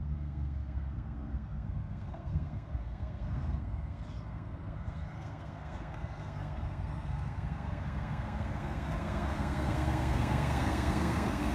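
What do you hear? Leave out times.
Heavy diesel semi-trailer trucks driving past.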